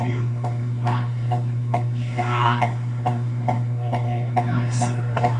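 Steady faint ticking, about three ticks a second, over a low electrical hum. A short soft hiss comes about two and a half seconds in.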